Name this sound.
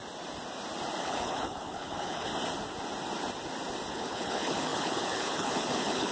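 creek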